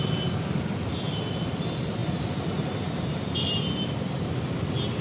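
Road traffic noise in a jam on a wet road: a steady low rumble of running engines, with a few faint, brief high tones.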